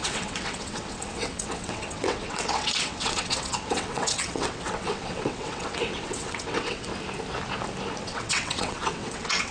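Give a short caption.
Close-miked eating: chewing and biting into rice and crispy fried chicken coated in crushed chillies, with many short, sharp crunches and mouth clicks.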